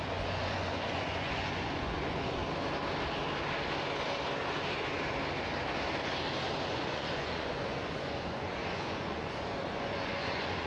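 Steady jet noise from an Airbus A319-100 during pushback: an even hiss with a low hum and a faint steady whine, unchanging throughout.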